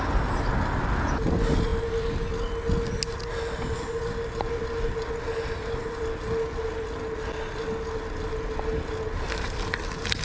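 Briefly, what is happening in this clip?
Wind rumbling on the microphone of a handlebar-mounted camera, with bicycle tyres rolling on an asphalt trail.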